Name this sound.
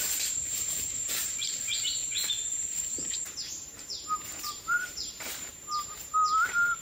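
bird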